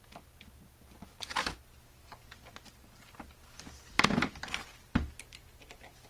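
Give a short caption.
Metal hand tools (a screwdriver and pliers) clicking, tapping and scraping against a Carter RBS one-barrel carburetor's metal body as it is taken apart. The clicks and knocks come irregularly.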